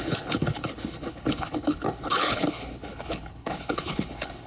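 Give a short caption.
Cardboard shipping carton being pulled open and blister-carded die-cast toy cars handled inside it: a run of scrapes, taps and knocks.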